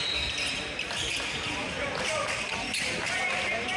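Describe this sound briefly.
A basketball dribbled on a hardwood gym floor during play, with voices calling out over it in a large gym.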